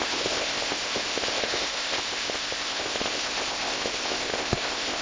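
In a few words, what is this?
rain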